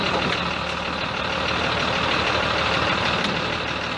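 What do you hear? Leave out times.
Truck engine running steadily.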